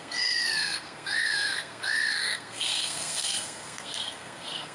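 Gulls calling: three loud, drawn-out screeching calls in quick succession, then several shorter, fainter calls. A single sharp click about four seconds in.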